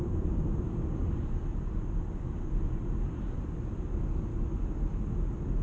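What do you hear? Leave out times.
Toyota Camry Hybrid on the move.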